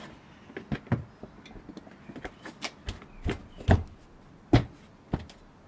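Plastic engine cover of a VW Golf Mk5 being set on the engine and pushed down onto its mounts: a series of hollow plastic knocks and clicks, the loudest about four and five seconds in.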